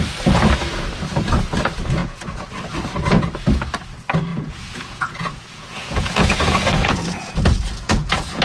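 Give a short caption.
Handling noise of plastic-sheathed electrical cable being pulled and worked by hand against wooden framing: rustling with scattered light clicks and knocks.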